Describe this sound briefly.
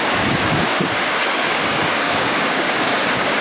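Mountain waterfall cascading over rocks: a steady, loud rush of falling water.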